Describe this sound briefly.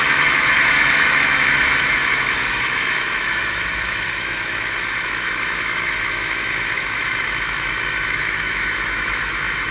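Paramotor engine and propeller running steadily in flight.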